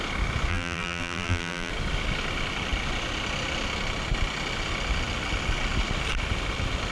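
Army box truck's diesel engine running at low speed as the truck manoeuvres slowly, heard faintly with a low rumble. A single sharp click about two-thirds of the way through.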